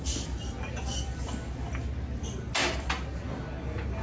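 Glassware being set down on a shelf: one sharp clink a little past halfway, followed by a lighter tap, over a low steady background hum.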